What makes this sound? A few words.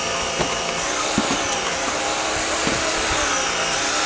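machine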